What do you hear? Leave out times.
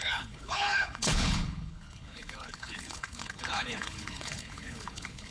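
An old artillery gun firing.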